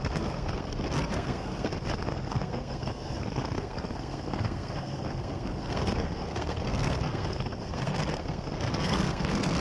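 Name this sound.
vehicle engine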